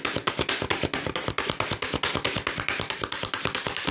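A deck of fortune-telling cards being shuffled by hand: a quick, continuous run of crisp card flicks and slaps, about ten a second.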